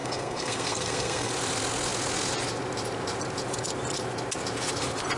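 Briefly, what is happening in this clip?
Handling noises from a small black leather knife sheath with a metal snap fastener.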